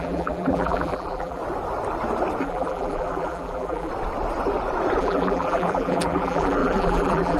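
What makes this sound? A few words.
river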